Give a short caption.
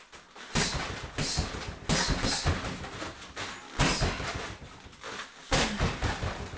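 Sharp thuds and slaps from a kickboxing combination of hooks, uppercuts and roundhouse kicks, with quick footwork on foam mats between.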